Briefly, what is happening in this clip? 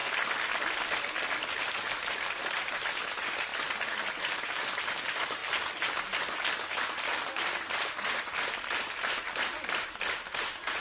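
Audience applauding.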